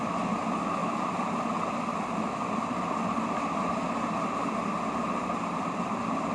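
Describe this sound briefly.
Steady mechanical hum with a hiss, unchanging throughout, like a running fan or air-conditioning unit in the room.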